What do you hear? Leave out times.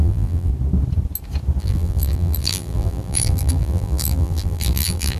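Light-alloy quick-release bicycle seat post clamp handled in the fingers.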